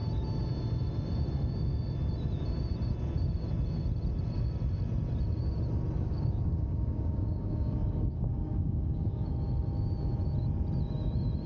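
Wind rush and road rumble on a moving motorcycle, loud and steady. A faint high whine holds through it.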